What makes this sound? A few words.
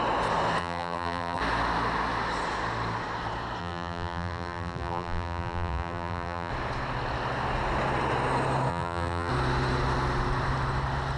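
car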